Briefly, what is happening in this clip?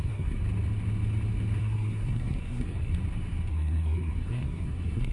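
Car engine and exhaust running while the car drives along, with road and wind noise, heard from low on the car's side by the wheel.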